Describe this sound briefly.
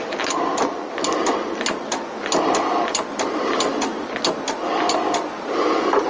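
Brake bleeding at a motorcycle's front brake caliper: a run of sharp clicks mixed with soft squelching as fluid and air are worked out through the bleed nipple and tube.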